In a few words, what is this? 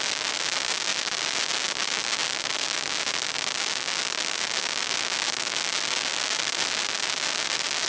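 firework fountain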